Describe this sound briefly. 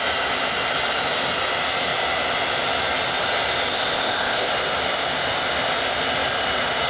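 English Electric Lightning's twin Rolls-Royce Avon turbojets running at ground idle.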